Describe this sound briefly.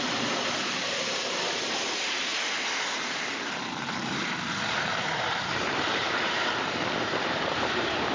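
Several F-16 fighter jets taking off in afterburner.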